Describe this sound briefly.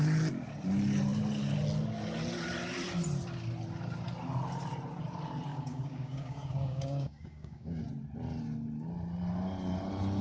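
Autocross race cars of the 2000 cc class running hard on a dirt track. The engines rev up and drop off again and again as the drivers shift and lift through the bends, with tyres scrabbling on the loose surface.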